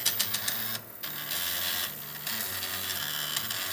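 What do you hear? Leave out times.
Stepper motor on a RepRap Prusa II 3D printer's X axis, driving the carriage back and forth by toothed belt. Its whine steps between pitches as the speed changes, with several brief stops between moves.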